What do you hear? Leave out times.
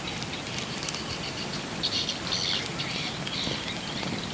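Outdoor ambience of faint, scattered high chirping from birds and insects in the undergrowth.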